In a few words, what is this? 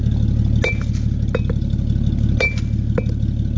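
digging tool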